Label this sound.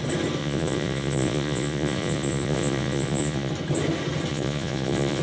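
sewing machine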